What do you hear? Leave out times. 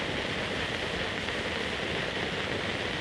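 Steady hiss of a silent archival film transfer, with a few faint clicks; no soundtrack sound.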